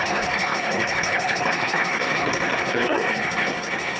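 A motor running steadily in a woodworking shop, overlaid by quick repeated taps of about four a second, with a louder knock about three seconds in.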